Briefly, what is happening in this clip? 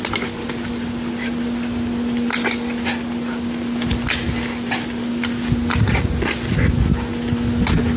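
Scattered short clicks and snaps from a dog playing fetch with sticks, catching and mouthing them, over a steady low hum.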